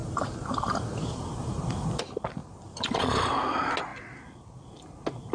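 Close-up eating sounds: chewing and biting on a leaf wrap of boneless pork trotters (jokbal ssam), with several sharp clicks. About two and a half seconds in there is a louder noise lasting about a second.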